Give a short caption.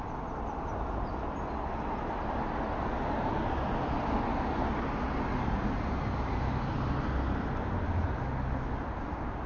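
Street traffic ambience.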